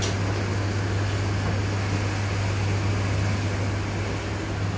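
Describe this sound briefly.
Hobart commercial undercounter dishwasher.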